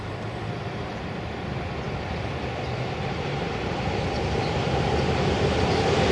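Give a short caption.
Passenger train rolling past close by on the rails.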